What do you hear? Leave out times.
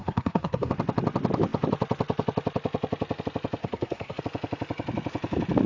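Honda XR125's single-cylinder four-stroke engine idling steadily with an even, rapid putt-putt beat from the exhaust.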